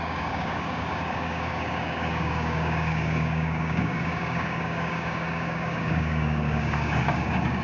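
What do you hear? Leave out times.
Bobcat T300 tracked skid steer loader's diesel engine running steadily, with a few knocks scattered through.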